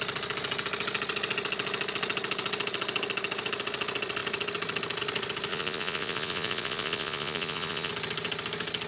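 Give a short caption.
Homemade belt-driven table jigsaw running steadily with no cut: its motor and pulley drive give a constant hum with a strong steady tone.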